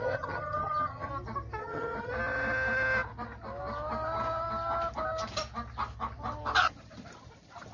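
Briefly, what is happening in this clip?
A flock of desi (gavran) chickens clucking and calling, many drawn-out calls overlapping, over a steady low hum.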